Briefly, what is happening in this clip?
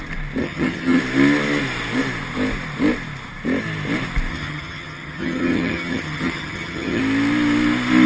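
Enduro motorcycle engine recorded from the rider's helmet, revving up and dropping back again and again through gear changes.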